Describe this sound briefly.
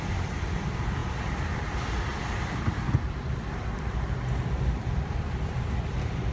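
Steady engine and tyre rumble of a car driving through a road tunnel, heard from inside the cabin.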